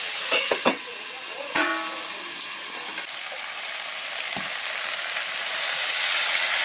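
Spiced vegetables and fried fish sizzling in oil in a metal kadai, with a few metal clinks against the pan and one ringing clang about one and a half seconds in. Near the end, water is poured into the hot pan once the curry is fried down, and the hiss grows louder.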